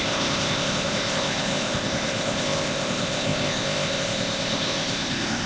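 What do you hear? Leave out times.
Doosan CNC machining center running with a steady hiss and a steady whine.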